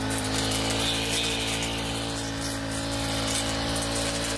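Brush cutter's small engine running steadily at low rpm while its sharpened metal blade cuts through tall, woody weeds, the engine's drone over a constant rough cutting noise.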